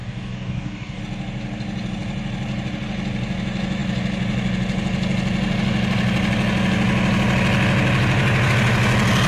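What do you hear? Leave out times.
Diesel train approaching, its engine's steady drone growing louder throughout.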